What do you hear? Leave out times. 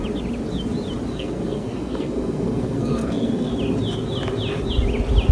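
A small bird chirping repeatedly: quick runs of short falling notes over a low steady rumble.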